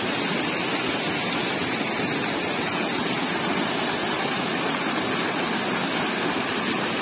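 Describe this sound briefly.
Steady rush of water falling and cascading over rock ledges at a waterfall.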